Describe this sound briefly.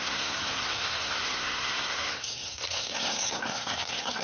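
Hot oil sizzling as food fries, with a spatula stirring and scraping in a metal pan.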